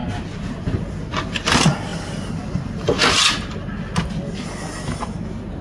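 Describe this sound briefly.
Kitchenware being handled.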